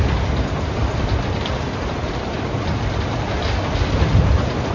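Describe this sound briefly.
Steady rain hissing, with repeated low rolls of thunder rumbling through it.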